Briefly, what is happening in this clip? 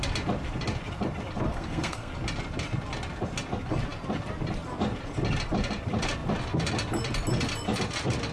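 Riding aboard a rubber-tyred DOTTO road train: a steady low running rumble with constant rattling and knocking from the carriages.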